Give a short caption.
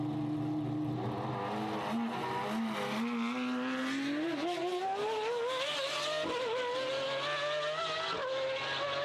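Pagani Huayra R's naturally aspirated V12 accelerating hard.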